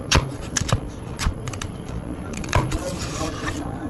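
Sheets of paper in a clipped notebook being turned over by hand, with a few sharp paper snaps and rustles. The loudest snap comes about two-thirds of the way in.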